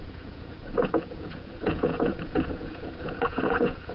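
Irregular knocks and clicks aboard a racing sailing yacht, in three short clusters: about a second in, around two seconds, and near the end.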